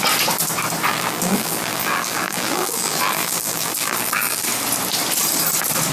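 Small dogs whining and whimpering faintly, with three sharp clicks spaced evenly and louder than the dogs.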